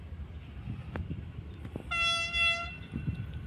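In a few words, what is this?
train horn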